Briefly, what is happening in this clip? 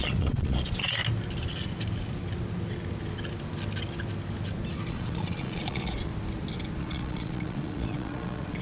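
Metal scooter transmission parts being handled: a few clunks.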